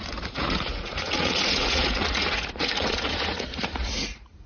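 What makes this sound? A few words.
packaging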